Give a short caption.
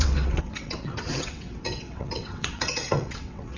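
Forks clinking and scraping against ceramic plates as people eat, in many short irregular clicks.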